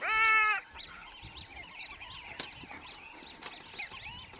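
A single squeal from a brown hyena in a fight, one steady high-pitched call about half a second long, near the start. Small birds twitter faintly throughout.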